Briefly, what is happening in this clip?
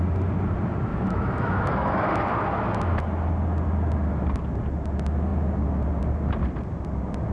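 Road traffic heard from inside a moving car: steady engine and tyre noise with a low hum that comes and goes.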